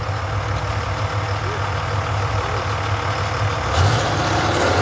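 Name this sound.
drag car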